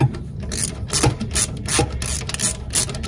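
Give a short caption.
Light metal scraping and scattered clicks as a new fuel injector and its holder are pushed into place.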